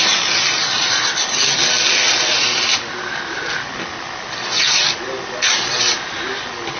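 A sheet of printer paper being torn by hand along its edge: one long, slow tear lasting about three seconds, then two short tears about a second apart.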